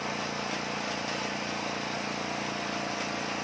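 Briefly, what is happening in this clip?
Homemade band sawmill running steadily: its petrol engine drives the band blade through a hardwood log as the saw head travels along the cut.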